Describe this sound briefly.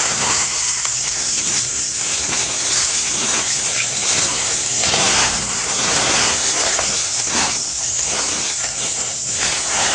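Dry fallen leaves crunching and rustling under irregular footsteps, over a steady high-pitched hiss.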